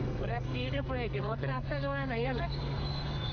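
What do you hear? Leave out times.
A motorcycle engine running steadily under way, with a person's voice, talking or singing, over it for much of the time.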